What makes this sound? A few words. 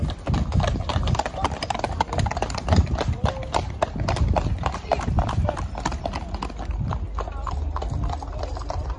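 horse hooves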